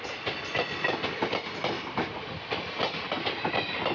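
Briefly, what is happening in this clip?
Loud passing of Indian Railways ICF passenger coaches at close range, their steel wheels and bogies clattering steadily on the rails.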